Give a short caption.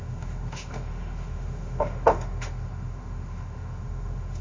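A storm door and a front door being opened by hand: several latch clicks and knocks.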